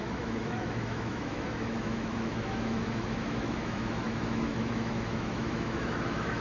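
New York City subway train standing at the platform with its doors open, its air-conditioning and onboard equipment giving a steady hum over a constant wash of noise.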